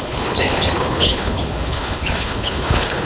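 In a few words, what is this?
bird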